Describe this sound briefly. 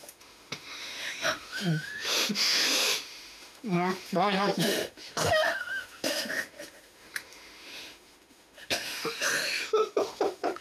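Several people coughing, breathing hard and laughing in short, irregular bursts with their mouths full, struggling to get down whole pieces of jellied eel.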